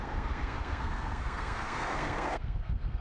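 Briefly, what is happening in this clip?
A car driving along the road with tyre and engine noise that grows louder, over heavy wind rumble on the microphone.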